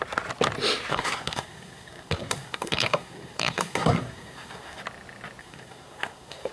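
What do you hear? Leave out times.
Handheld camera handling noise: irregular clicks, taps and short rustles.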